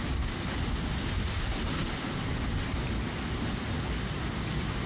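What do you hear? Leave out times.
Hurricane wind blowing steadily in a constant rush through queen palm fronds and trees. Low, uneven buffeting of the wind on the microphone runs underneath.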